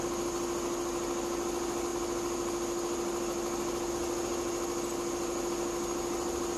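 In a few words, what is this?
sewing machine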